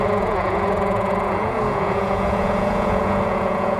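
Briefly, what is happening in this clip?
Hexacopter's brushless motors and propellers whining, recorded from on board. Their pitch dips and rises a few times with the throttle as the craft manoeuvres.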